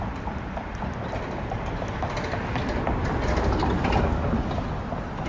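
Footsteps on pavement in a steady walking rhythm over street traffic, with a vehicle passing about two and a half to three and a half seconds in.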